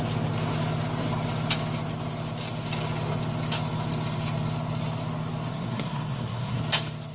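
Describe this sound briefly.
New Holland TCE 50 tractor's diesel engine running steadily with an Agricom flail mower turning behind it, mulching weeds; the sound grows gradually fainter as the tractor moves away.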